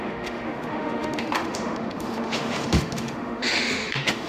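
Drinking water from a large plastic bottle: small wet gulps and swallows with the plastic crinkling, and a single sharp knock about three seconds in.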